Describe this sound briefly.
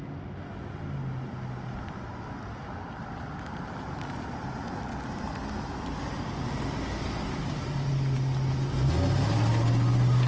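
Chevrolet 3500 Girardin mini school bus driving past.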